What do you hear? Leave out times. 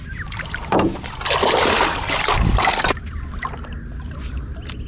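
Stand-up paddle board paddle working in shallow water.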